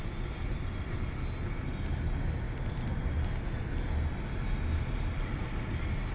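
Steady road and engine noise inside a moving car's cabin: an even low rumble with a hiss above it.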